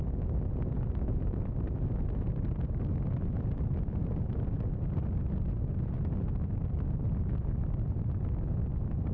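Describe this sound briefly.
Steady, loud wind rumble buffeting the microphone of a camera on a moving vehicle, with a faint engine hum beneath it.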